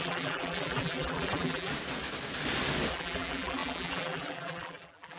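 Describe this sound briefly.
Packing material rustling and crinkling as it is pulled out of a cardboard shipping box by hand.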